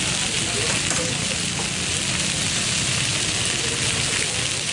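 Marinated chicken legs (tangdi kebabs) sizzling in oil on a hot flat iron griddle: a steady frying hiss.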